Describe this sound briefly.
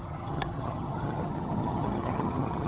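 Skateboard wheels rolling on asphalt, growing steadily louder as the board approaches.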